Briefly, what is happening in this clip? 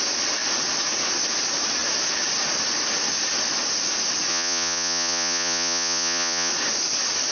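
A steady high-pitched hiss that runs on evenly without a break.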